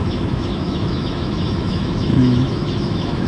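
Steady ambient background noise with faint, high bird chirps repeating throughout, and a brief low tone about two seconds in.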